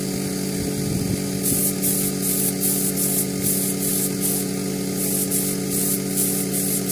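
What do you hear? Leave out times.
Paint spray gun hissing in short repeated bursts as the trigger is pulled, spraying paint onto brake calipers, over a steady low hum.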